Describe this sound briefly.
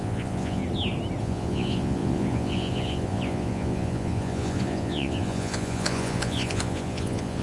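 Many short, high bird chirps over a steady low background noise.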